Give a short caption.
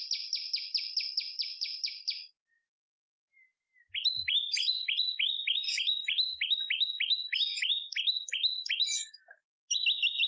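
Prenjak lumut singing.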